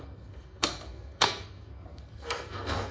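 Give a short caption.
Plastic clicks and scraping as the front panel and air filters of a split air conditioner's indoor unit are handled.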